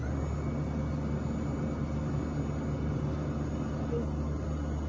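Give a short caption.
Motor of an automatic BLDC stator production machine spinning up with a rising whine, running at a steady pitch.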